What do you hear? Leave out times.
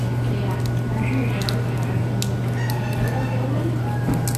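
Dining-room background: a steady low hum under the faint murmur of other diners' voices, with a few small sharp clicks scattered through it.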